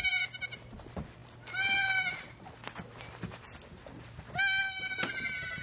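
Goat kid bleating three times in high calls: the first quavering, the second short, the last and longest starting near the end.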